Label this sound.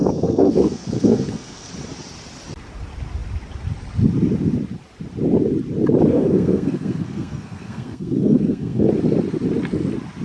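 insects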